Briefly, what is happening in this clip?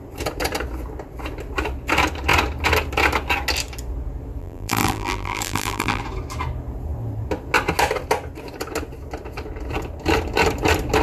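Screwdriver backing screws out of a Monster Blaster Black speaker's end panel: bursts of quick clicking as each screw turns, with several single sharp clicks between them.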